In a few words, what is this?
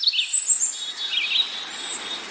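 bird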